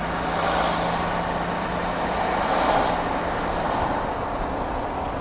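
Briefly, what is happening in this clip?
Car driving on snow-packed city streets.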